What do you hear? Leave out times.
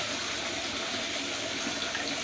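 Steady rush of running water, as a hatchery tank is filled.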